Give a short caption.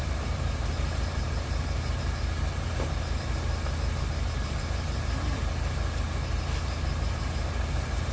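A vehicle engine idling: a steady low drone with a fast, even pulse that does not change.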